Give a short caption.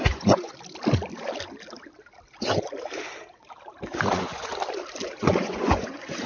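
Irregular splashing and sloshing of river water as a Labrador puppy paddles, with many short sharp splashes.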